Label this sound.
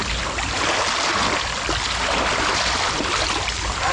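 waves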